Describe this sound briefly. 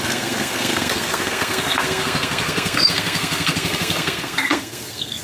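Small motorcycle engine running as it pulls up and idles with a pulsing beat.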